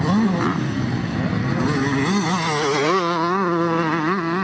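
Motocross dirt bike engine revving, its pitch rising and falling over and over as the throttle is opened and eased.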